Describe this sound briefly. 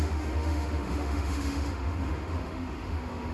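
MTR M-train electric multiple unit heard from inside the car, running in the tunnel and slowing into a station.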